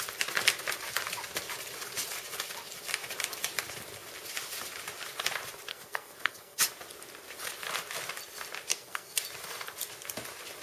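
Five-week-old puppies playing on soft bedding: paws scrabbling and fabric rustling in a run of short scratchy clicks, with soft puppy grunts and squeaks, and one louder bump near the end.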